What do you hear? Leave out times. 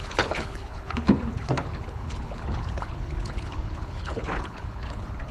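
Pool water sloshing and splashing around a capsized wave ski with its paddler strapped in underneath, over a steady low rumble.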